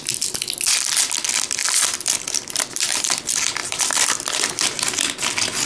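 Foil wrapper of a trading card pack crinkling and tearing as it is pulled open by hand, a dense run of crackles throughout.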